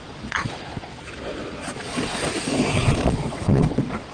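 Cardboard box and packaging rustling and knocking as a folding e-bike is lifted out of its shipping box: a sharp click about half a second in, a soft rustle building after two seconds, and a couple of knocks near the end.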